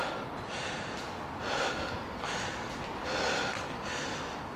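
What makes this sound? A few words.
breathing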